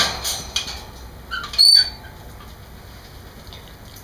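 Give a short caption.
African grey parrot vocalizing.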